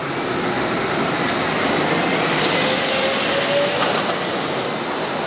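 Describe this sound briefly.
City street noise.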